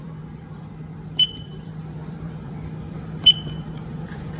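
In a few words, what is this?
keypad beep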